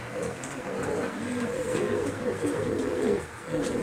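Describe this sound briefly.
Domestic pigeons cooing in a loft: a continuous run of low, repeated coos from several birds, overlapping one another.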